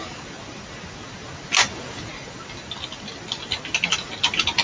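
Light clicks at a computer desk: one sharp click about two seconds in, then a quick, uneven run of about a dozen lighter clicks near the end.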